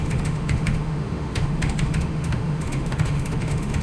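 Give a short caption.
Computer keyboard being typed on in quick runs of keystrokes with short pauses, over a steady low hum from an air conditioner.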